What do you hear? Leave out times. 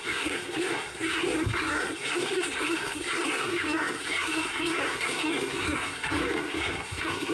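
Milk squirting from a cow's teats into a metal bucket during hand milking, in quick rhythmic squirts.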